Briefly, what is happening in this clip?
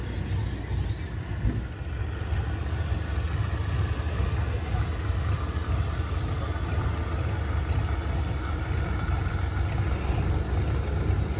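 A large diesel engine running steadily at low speed, a continuous low drone with no break.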